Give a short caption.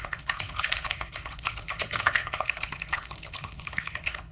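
Fast typing on a backlit computer keyboard.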